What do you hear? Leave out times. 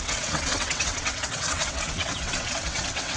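Wooden buffalo cart rattling and rumbling as it rolls over a dirt road, heard from aboard the cart: a steady clatter of many small knocks with low thuds underneath.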